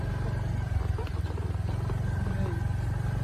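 Vehicle engine running with a steady low rumble.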